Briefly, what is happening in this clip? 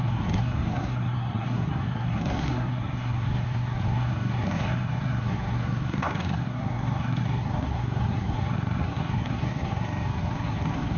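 Mini excavator engine running steadily as the boom, arm and bucket are worked.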